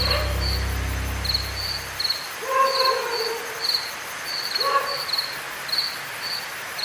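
Crickets chirping, short high chirps about two a second, over a low hum that stops about two seconds in.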